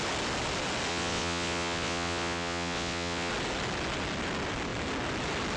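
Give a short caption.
RC SU-25 model jet in flight, heard from a camera riding in its canopy.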